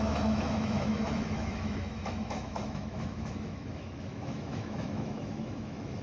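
Class 70 diesel-electric locomotive's V16 engine passing close with a steady drone that fades as the engine draws away. A run of sharp wheel clicks over rail joints comes about two to three seconds in.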